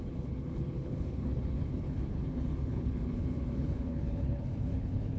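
Steady road noise inside a moving car's cabin: a low rumble of tyres and engine, with a faint steady hum.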